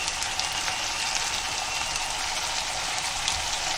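Chopped chillies, capsicum and onion frying in oil and sauce in a non-stick pan: a steady sizzle.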